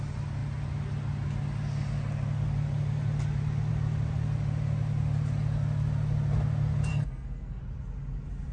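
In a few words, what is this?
car engine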